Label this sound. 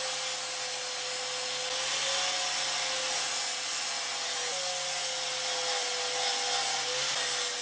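angle grinder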